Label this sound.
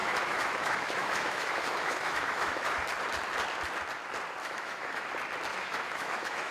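applause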